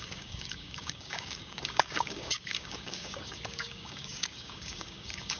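Splashing and sloshing in shallow muddy water as hands grab a large fish, with the loudest splashes about two seconds in.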